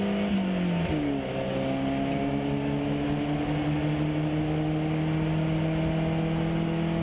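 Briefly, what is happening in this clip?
A race car's engine heard from inside its stripped-out cabin, pulling hard and climbing in pitch as it accelerates. The pitch drops suddenly at gear changes and falls more slowly where the driver lifts off. A few sharp knocks come from the car along the way.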